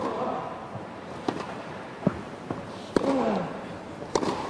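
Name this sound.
tennis ball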